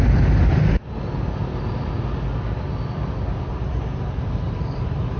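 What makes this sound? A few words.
ambient noise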